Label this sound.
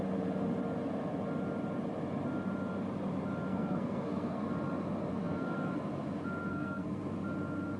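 chipper truck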